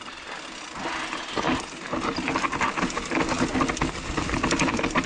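Mountain bike rolling fast over rough trail: tyre noise with a dense rattle of quick clicks from the bike, getting louder.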